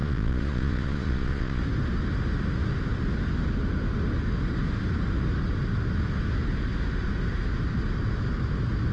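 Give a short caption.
Honda VFR800Fi's V4 engine running steadily at road speed under heavy wind rush on the microphone.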